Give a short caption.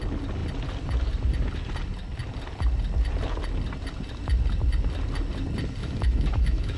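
A mountain bike rolling down a rough trail, its frame and parts rattling and knocking over the bumps, with wind buffeting the microphone in gusts.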